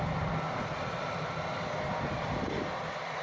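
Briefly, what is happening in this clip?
John Deere T670i combine harvester running under load while cutting grain: a steady engine and threshing drone that grows louder as the machine passes close.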